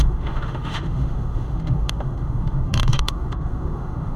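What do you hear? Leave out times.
A car's road noise heard from inside the cabin while driving at about 40 mph: a steady low rumble of tyres and engine. Short sharp rattles or thumps cut through it a few times.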